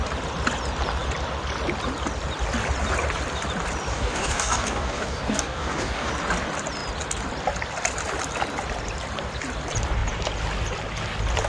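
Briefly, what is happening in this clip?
Calm sea water gently lapping and gurgling among rocks at the water's edge.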